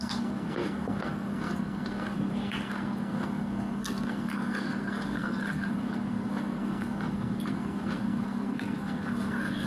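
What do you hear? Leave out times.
Close-up eating sounds: chewing, wet mouth smacks and small clicks as spicy squid, rice and okra are eaten by hand, over a steady low hum.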